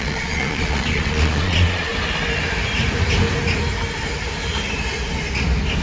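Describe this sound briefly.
Container freight train's wagons passing at speed: a steady rumble of wheels on the rails.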